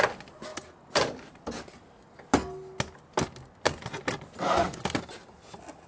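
Irregular knocks and clatters of a cut steel oil-filter canister and other objects being handled and set down on a workbench, with a brief metallic ring near the middle and a short scrape about four and a half seconds in.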